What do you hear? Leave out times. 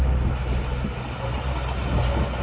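Diesel engine of heavy earthmoving machinery running steadily under load.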